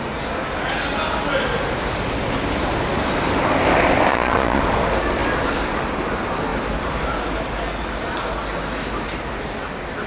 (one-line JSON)
{"title": "berlin: friedelstraße - the city, the country & me: night traffic", "date": "2012-07-07", "description": "cyclists, passers by, taxis\nthe city, the country & me: july 7, 2012", "latitude": "52.49", "longitude": "13.43", "altitude": "46", "timezone": "Europe/Berlin"}